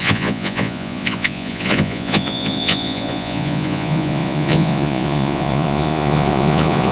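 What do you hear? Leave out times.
Clicks and rattles of plastic door trim and wiring connectors as a Toyota RAV4's power-window switch panel is handled and pressed back into the door.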